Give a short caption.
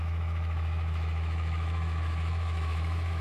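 Ford 7810 III's 6.6-litre six-cylinder diesel engine running steadily under load, pulling a disc harrow through the field.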